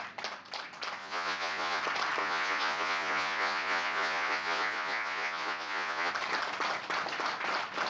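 Audience applauding: scattered claps that build, about a second in, into dense, steady applause.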